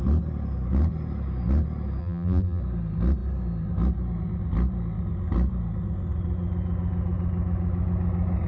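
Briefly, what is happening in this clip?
Diesel truck engine running through a tall bed-mounted exhaust stack.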